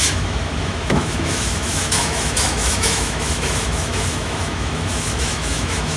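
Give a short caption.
Paper towel wiping over the dusty sheet-metal cabinet and grille of a 1960s Torcan box fan in quick repeated rubbing strokes.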